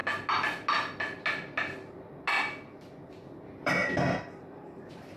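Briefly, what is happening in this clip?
A spoon tapping and scraping out a small metal saucepan of melted butter over a mixing bowl.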